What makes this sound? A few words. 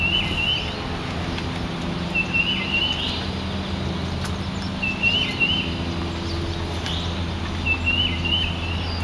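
bird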